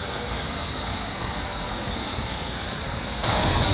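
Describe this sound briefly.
Steady outdoor ambience: an even, high-pitched insect chorus over a low, noisy rumble.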